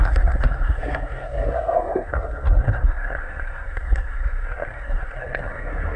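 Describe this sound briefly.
Muffled underwater sound picked up by a submerged action camera in its housing.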